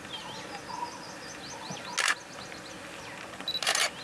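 Camera shutters clicking: a short burst about two seconds in, then a rapid run of several shots near the end, over faint bird chirps.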